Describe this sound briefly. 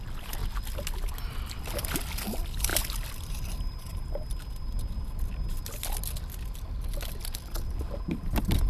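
Water slapping and splashing against a kayak hull over a steady low wind rumble on the microphone.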